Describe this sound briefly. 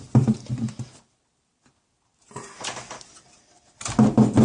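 Sheet-metal hard drive cage of a desktop PC tower rattling and scraping against the case as it is worked loose and pulled out, in several short bursts with pauses between.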